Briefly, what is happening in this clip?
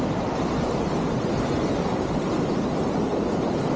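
Steady roar of Vernal Fall: river water rushing over the granite brink and plunging into the gorge below.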